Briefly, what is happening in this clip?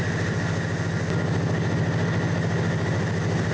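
Steady low drone of a vessel's engines under way, mixed with rushing water and wind.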